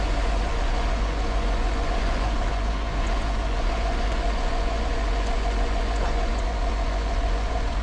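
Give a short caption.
Log truck's diesel engine running steadily, a loud deep drone with a steady hum above it.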